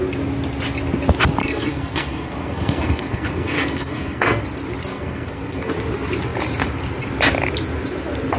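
Tack being handled while a horse is saddled: the leather straps and metal fittings of a western saddle give scattered short clicks, knocks and rustles.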